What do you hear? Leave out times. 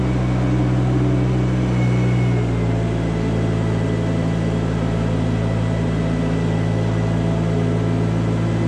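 Compact loader's engine running steadily as it drives down a barn alley pushing a manure scraper blade.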